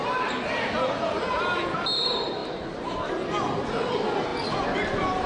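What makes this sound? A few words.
basketball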